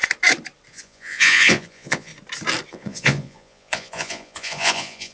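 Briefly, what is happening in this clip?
Clicks, knocks and rustling as filament is loaded into the first slot of a Bambu Lab AMS Lite.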